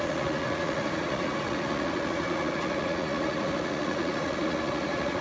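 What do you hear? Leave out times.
76-inch Bullard vertical turret lathe running under power: a steady machine hum with a constant whine that does not change.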